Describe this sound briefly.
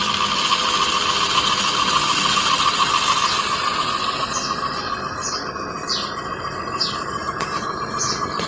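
Kodascope Model C 16 mm film projector running: its motor and film-drive mechanism give a fast, even clatter over a steady hum.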